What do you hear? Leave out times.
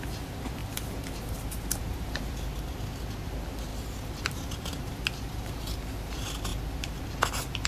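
Clear plastic spatula scraping pressed powder blush out of a plastic compact: faint, scratchy scraping with a few light clicks and taps of plastic.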